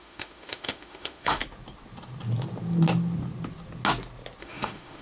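Sharp clicks and light ticks of a screwdriver working the mounting screws of a Bitspower Summit REVO CPU water block, metal on metal and acrylic, with two louder clicks among the lighter ones. A brief low hum sounds near the middle.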